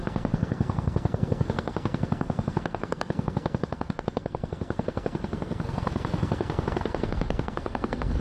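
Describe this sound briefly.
Boeing CH-47 Chinook's tandem three-blade rotors turning, with a rapid blade chop over the running of its two Lycoming T55 turboshaft engines.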